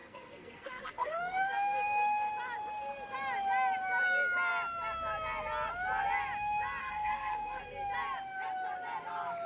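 A loud handheld air horn held in long blasts, its pitch sagging slowly and jumping back up about halfway through and again near the end, with many short rising-and-falling toots from other horns or whistles over crowd chatter.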